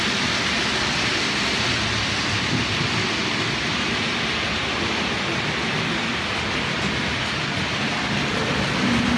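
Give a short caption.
OO gauge model trains running on the layout.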